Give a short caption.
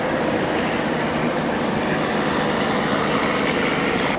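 Steady car driving noise heard from inside a moving car, a rumble with a hiss over it on a wet road.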